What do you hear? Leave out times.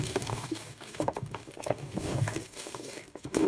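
Plastic shrink-wrap crinkling and tearing as it is peeled by hand off a cardboard puzzle box, in uneven stops and starts.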